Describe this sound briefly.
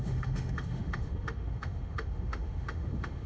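Semi-truck cab's diesel engine running at low speed with a steady low rumble, briefly rising a couple of times.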